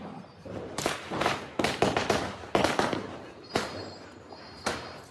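Firecrackers going off in an irregular run of about eight sharp bangs, each with a short echoing tail, the loudest about three seconds in.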